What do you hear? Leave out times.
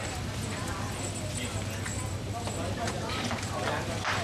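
Indistinct background voices over a steady low hum.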